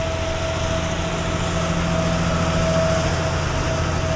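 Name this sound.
boat engine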